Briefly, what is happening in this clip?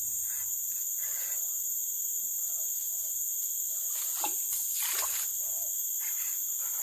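Steady, high-pitched chorus of forest insects.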